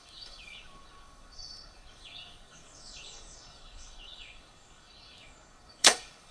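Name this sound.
bow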